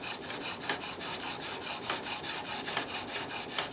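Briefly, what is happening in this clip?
A short burst of fast clicks as the sharpening jig's angle-adjustment knob is turned to lower the bevel angle slightly.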